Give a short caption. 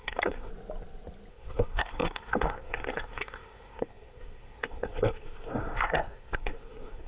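Underwater sound picked up by the camera: irregular sharp clicks and knocks, some in quick clusters, over a low steady wash of water. It is muffled, as sound recorded under water is.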